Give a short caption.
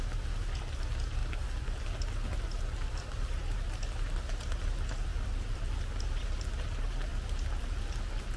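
Steady light rain falling through forest, with scattered single drops tapping sharply on an umbrella overhead. A steady low rumble sits underneath.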